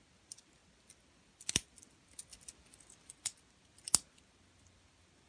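Space Black stainless steel link bracelet of an Apple Watch being handled, its metal links clicking and clinking. The clicks are faint, sharp and irregular, the loudest two about one and a half and four seconds in.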